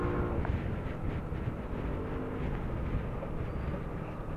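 Yamaha motor scooter's engine running under way, heard with heavy wind rumble on the microphone; the engine note rises and eases twice as the throttle changes. A short click a little over half a second in.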